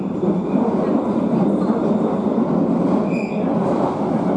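Bakerloo line 1972-stock tube train running through a tunnel, heard from inside the carriage: a loud, steady rumble of wheels on track. A high wheel squeal is dying away at the start and returns briefly about three seconds in.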